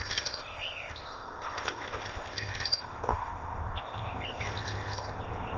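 Outdoor creek ambience: birds chirping and trilling over a steady hiss, with two sharp clicks and a low rumble that builds near the end.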